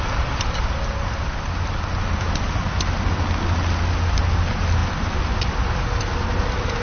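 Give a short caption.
Steady noise with a low rumble and scattered sharp ticks, from a tin-can wood-gas stove burning wood pellets in light rain.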